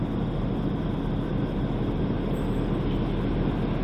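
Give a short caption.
NSW TrainLink XPT diesel passenger train approaching, its running noise growing steadily louder.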